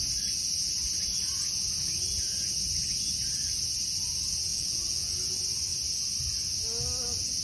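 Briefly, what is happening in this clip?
Steady high-pitched drone of an insect chorus.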